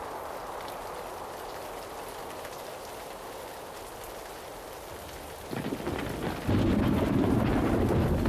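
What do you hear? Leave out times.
Steady rain hiss.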